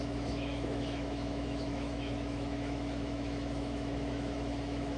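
Steady machine hum: one held tone over a lower drone, unchanging throughout.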